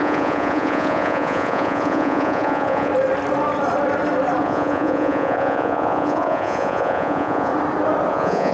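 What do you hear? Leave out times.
Steady stadium background of indistinct voices, with no words that can be made out.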